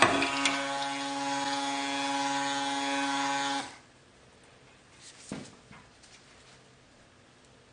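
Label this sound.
stick blender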